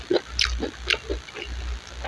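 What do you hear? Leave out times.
Close-up mouth sounds of eating rice and meat curry by hand: wet chewing and lip smacks, with many irregular small clicks.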